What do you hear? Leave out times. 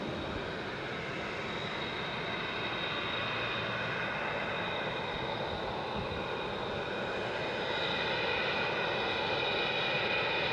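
Single-engine F-35C Lightning II's F135 turbofan whining steadily at low power as the jet rolls and taxis, with a high, even whine over the engine's rush.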